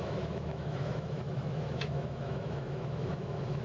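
Twin inboard engines of a Carver 41 motor yacht idling with a steady low rumble while the boat is eased back into a slip. One short sharp tick about two seconds in.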